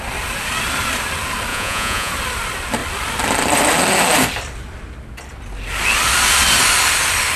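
Electric hand drill boring holes into a wooden handsaw handle: the motor whine rises and falls in pitch and grows louder as the bit cuts. It stops suddenly about four seconds in, then starts again a second later for a second hole and slowly winds down.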